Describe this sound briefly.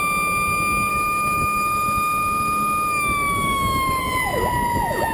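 Fire truck siren wailing.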